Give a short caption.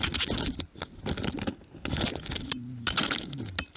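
Close scuffling and rustling as a dog carrying a body-mounted camera moves through forest undergrowth.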